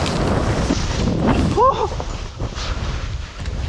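Wind noise buffeting a body-worn camera's microphone as a skier descends through deep powder, with the skis rushing through the snow. A brief rising vocal exclamation comes about halfway through.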